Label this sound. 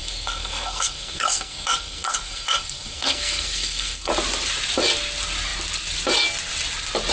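frying food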